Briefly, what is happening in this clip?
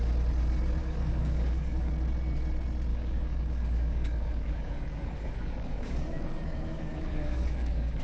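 On board a 2002 Volvo B7RLE bus with a Volgren CR221L body: its rear-mounted six-cylinder diesel drones steadily under way.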